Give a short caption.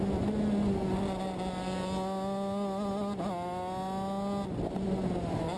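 A two-stroke shifter kart engine heard from onboard at racing speed.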